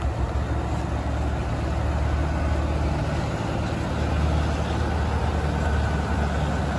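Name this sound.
diesel engine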